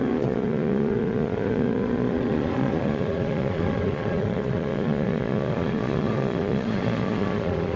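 Ferrari 488 Pista's twin-turbo V8 running hard at speed, heard on board. The engine note climbs gently, steps down in pitch about two and a half seconds in and picks up again near the end.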